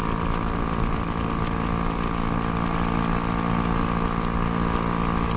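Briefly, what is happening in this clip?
Honda Grom's single-cylinder engine running steadily through an aftermarket Kemimoto exhaust.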